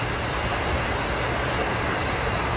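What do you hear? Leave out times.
Steady rushing hiss of heavy hurricane rain and wind over a flooded street, with a low rumble underneath.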